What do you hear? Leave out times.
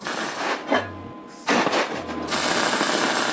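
MIG welder arc crackling and hissing as it lays beads on mild-steel square tubing. It comes first in a few short bursts.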